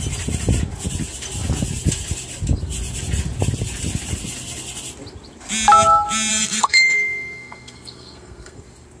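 Irregular knocks, bumps and scraping of a couch being shifted and turned over on a garage roof. About five and a half seconds in come two short, loud pitched calls, followed by a single clear ringing tone that fades over about a second and a half.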